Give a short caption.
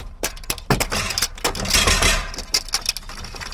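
Dense clicking and rattling as a dark cover is worked off a van's side window.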